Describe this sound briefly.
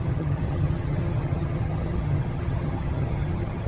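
Car cabin noise while driving slowly on a slushy, snow-covered road: the engine and the tyres on slush make a steady low drone.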